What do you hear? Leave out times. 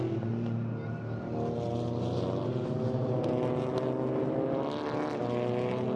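Honda Civic Type R (FL5) race car's turbocharged four-cylinder engine running at racing speed.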